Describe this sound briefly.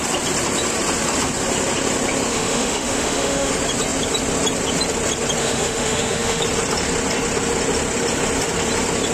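John Deere tractor's diesel engine running steadily at working speed, heard from the driver's seat, with the rotary tiller behind it.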